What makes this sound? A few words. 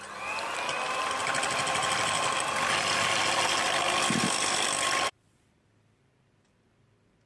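hand mixer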